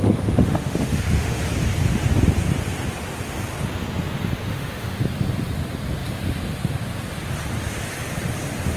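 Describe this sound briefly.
Sea waves breaking and washing up a sandy beach, with wind buffeting the microphone.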